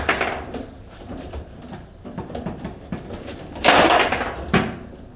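A table football game in play: the ball knocking against the figures, rods and walls of the table. There is a flurry of clacks at the start, scattered lighter knocks, then a louder burst of hard impacts about three and a half seconds in.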